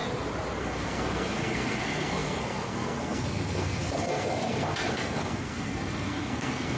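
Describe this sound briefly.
Metal cooking utensils clattering and scraping against a pan, with sizzling. A steady kitchen noise comes first.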